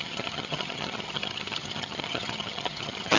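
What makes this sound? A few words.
rain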